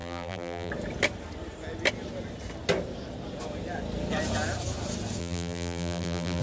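Street traffic rumble, with a motor vehicle growing louder over the last three seconds. A few sharp clicks or knocks come about a second apart in the first half, over background voices.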